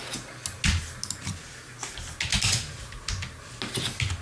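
Scattered light clicks and taps of trading cards being handled, a few separate strokes with a short cluster a little past halfway.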